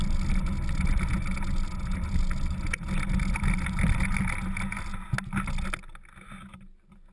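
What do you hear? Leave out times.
Wind buffeting a GoPro's microphone on a moving electric bicycle: a rough low rumble that rises and falls.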